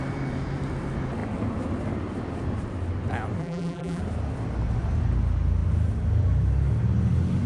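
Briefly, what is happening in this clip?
Downtown street traffic.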